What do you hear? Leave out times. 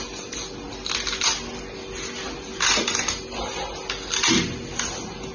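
Kitchen knife chopping and scraping the skin off cassava (tapioca) roots on a countertop: irregular sharp knocks and taps.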